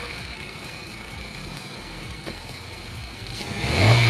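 Hyundai Accent engine idling just after a start on its repaired Bendix-drive starter, then revved briefly near the end, the sound swelling and dropping back.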